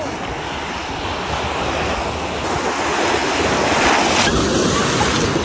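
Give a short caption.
Ocean surf breaking and churning close around the phone held in the water, with wind buffeting the microphone.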